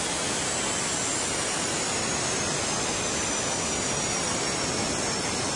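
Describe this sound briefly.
F/A-18 jet engines running at high power: a steady loud roar with turbine whines that slowly rise and fall in pitch.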